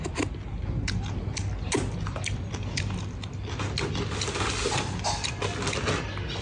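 Close-up chewing of crispy fried bullfrog: wet mouth clicks and crunches, with one sharp crunch about two seconds in and a denser stretch of crackly chewing a little past the middle.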